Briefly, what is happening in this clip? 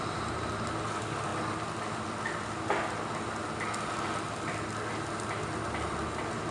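Chicken and vegetables in a roasting pan simmering over a gas burner: a steady bubbling hiss with a few sharp pops.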